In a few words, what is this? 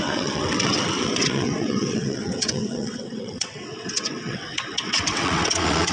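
socket wrench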